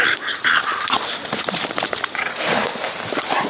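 French bulldog puffing and snuffling close to the microphone, amid scattered crunching clicks on icy gravel, with one sharp click about three seconds in as the loudest sound.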